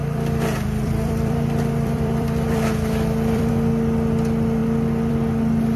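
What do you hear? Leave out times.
Billy Goat trailer-mounted leaf vacuum running steadily at a constant pitch, with crackles and clicks of leaves being sucked up through its intake hose.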